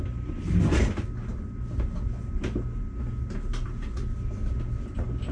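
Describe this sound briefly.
Scattered knocks and clatter of soap-making things being handled and set down on a countertop.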